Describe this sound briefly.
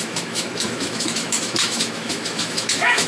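Eight-week-old Australian Shepherd/Great Pyrenees mix puppies at play.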